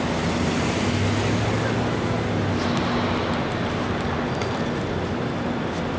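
Steady city street noise: a rumble of traffic with a faint low hum running under it.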